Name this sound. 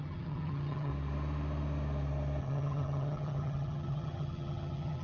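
backhoe loader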